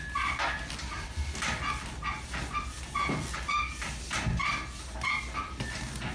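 Whiteboard eraser rubbed back and forth across a dry-erase board, squeaking in short pitched chirps about two or three times a second between brushing strokes.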